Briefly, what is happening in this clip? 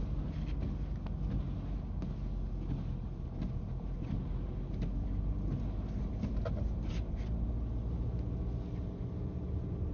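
Car driving on a snow-covered road, heard from inside the cabin: a steady low rumble of engine and tyres with an even engine hum.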